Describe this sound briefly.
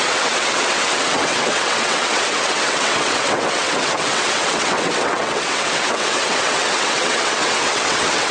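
Loud, steady rush of water from Iguazu Falls and the white-water rapids of the Iguazu River just below the walkway.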